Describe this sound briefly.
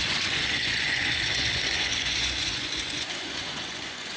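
Battery-powered toy train running on its plastic track, a steady mechanical clatter and rattle of its geared motor and wheels.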